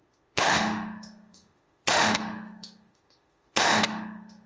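Three shots from a Springfield Armory Saint Victor 9mm carbine, about a second and a half apart. Each crack rings out in a long echoing decay off the walls of an indoor range, followed by faint light clinks.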